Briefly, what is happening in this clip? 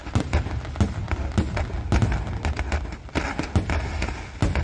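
Aerial firework shells bursting in a rapid barrage of bangs and crackles.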